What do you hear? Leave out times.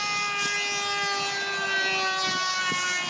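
Electric RC model plane's brushless outrunner motor and 10-inch propeller whining in flight.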